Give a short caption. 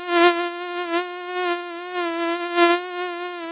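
Common house mosquito (Culex pipiens) whining in flight: one steady, buzzy high note that wavers slightly in pitch and swells louder and softer many times over.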